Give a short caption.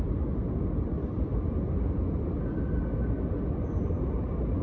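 Bombardier metro train rumbling in the tunnel as it approaches the station: a steady low rumble that grows slowly louder.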